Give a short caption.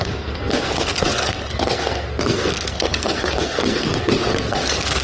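Consumer 200-gram fireworks going off in quick succession.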